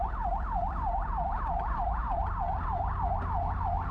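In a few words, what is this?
siren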